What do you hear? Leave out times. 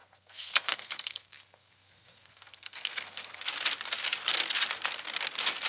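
Paper pages of old books rustling and flipping in short bursts with brief pauses between them.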